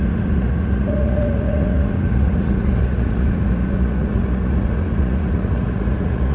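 Steady engine and road noise inside a semi-truck's cab cruising at highway speed, with a constant low hum. A short, steady beep sounds about half a second in.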